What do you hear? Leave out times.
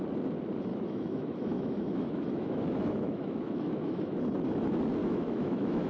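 Steady rush of airflow buffeting the microphone of a camera mounted on a hang glider in flight at about 42 km/h airspeed, an even, unbroken roar with no pauses.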